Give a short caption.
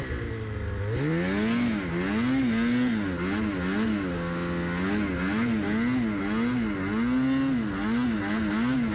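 Snowmobile engine running hard.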